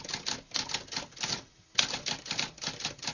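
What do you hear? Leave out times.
Typewriter typing.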